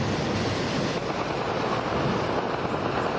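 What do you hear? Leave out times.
Loud rushing, rumbling noise of the stone arch of Mostar's Old Bridge (Stari Most) falling into the river, with the splash of water and debris.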